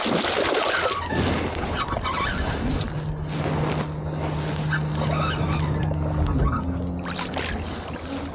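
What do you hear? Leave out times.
A bass hooked and fought to the boat: repeated short bursts of buzzing from the fishing reel's drag, which is set too loose, with water splashing.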